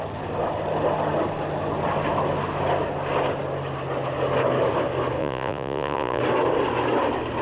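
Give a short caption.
A North American P-51D Mustang's Packard Merlin V-12 and an F-35A Lightning II's jet engine flying past together in close formation.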